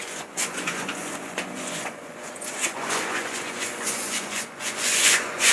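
Irregular rustling and scuffing in short bursts, loudest near the end.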